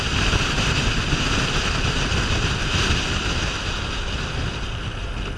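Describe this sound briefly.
Wind rushing over the microphone at riding speed.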